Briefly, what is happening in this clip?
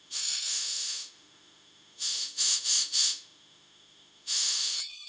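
Compressed shop air hissing from a tire-inflator chuck pressed onto a WD-40 aerosol can's valve, forcing air back into a can that has lost its pressure.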